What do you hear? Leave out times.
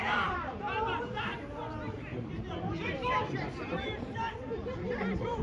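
Several overlapping voices calling out and chattering around a football match in play, with no single clear speaker.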